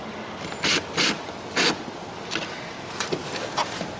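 Cordless drill driving the handrail's top mounting screw home in three short raspy bursts, followed by lighter clicks and rubbing as the drill is lifted away and the rail is handled.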